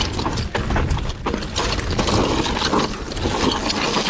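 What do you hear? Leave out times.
Mountain bike rattling over a stony trail: tyres crunching on loose rock and the frame and chain clattering in quick irregular knocks. Wind rumbles on the microphone throughout.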